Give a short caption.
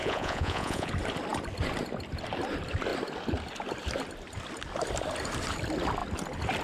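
Flowing river water and wind noise on the microphone, with frequent short knocks and rustles of handling.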